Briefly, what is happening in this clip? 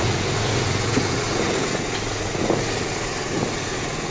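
Motorcycle engine running at low speed under steady wind noise on the helmet-mounted microphone, with scattered short thumps.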